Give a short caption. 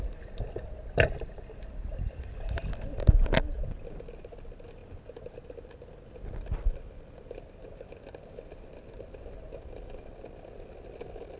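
Muffled underwater sound of a swimming pool heard through a submerged camera.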